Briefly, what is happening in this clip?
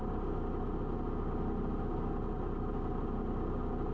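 A delivery van's engine idling steadily, heard from inside its cab, with an even, unchanging hum.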